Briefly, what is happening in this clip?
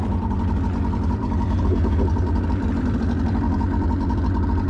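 Engines running steadily.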